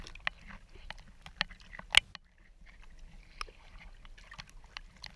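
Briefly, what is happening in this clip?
Underwater sound heard through a camera's waterproof housing: muffled clicks and knocks throughout.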